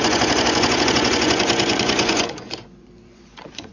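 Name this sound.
sewing machine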